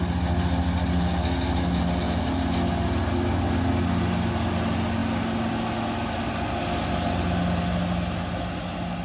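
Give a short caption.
New Holland 1900 self-propelled forage harvester chopping hay, its 250 hp diesel engine and cutterhead running under load with the accompanying truck's engine, a steady heavy drone.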